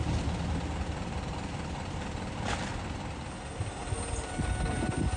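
Isuzu bin lorry's diesel engine idling while its side bin-lifter raises and tips a wheelie bin. A sharp click comes about two seconds in, and a run of knocks and clunks near the end as the bin goes up.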